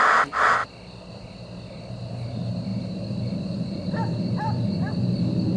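Loud TV static hiss that cuts off abruptly under a second in, leaving a low steady rumble. About four seconds in, a bird gives three short calls, half a second apart.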